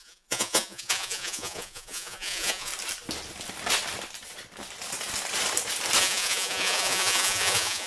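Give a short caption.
A cardboard box being opened and its contents handled. Scattered knocks and clicks come first.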